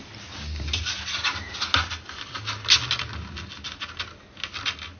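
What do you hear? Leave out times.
Scratching, rubbing and soft irregular clicks as a two-week-old puppy is handled and shifts about on a scale while being weighed.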